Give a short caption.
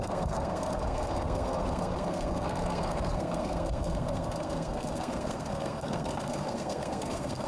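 Motorless ATV pulled by a team of six Siberian huskies: steady rumble and rattle of its tyres and frame rolling over the ground, with a few brief louder knocks.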